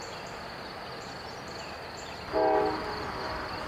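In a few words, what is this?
train horn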